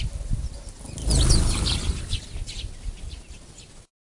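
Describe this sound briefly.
Sparrows feeding on the ground, giving short scattered chirps.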